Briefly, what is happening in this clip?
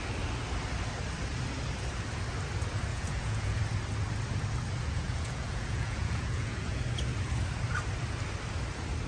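Steady heavy rain falling on pavement and parked cars: a continuous, even hiss with a low rumble underneath.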